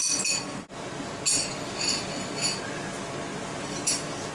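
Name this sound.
chain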